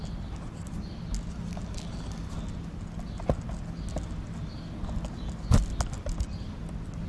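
Scattered knocks and clicks of hands and tools working on a car's rear wheel as it is taken off, with one louder knock about five and a half seconds in, over a steady low hum.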